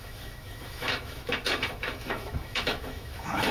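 Irregular knocks, clicks and scrapes of hands working a replacement drive belt onto a snowblower, about half a dozen separate clunks with the loudest near the end.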